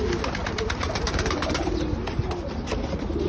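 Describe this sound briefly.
Domestic pigeons cooing.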